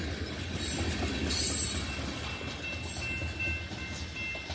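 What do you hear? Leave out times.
Freight train cars, boxcars and tank cars, rolling past at close range.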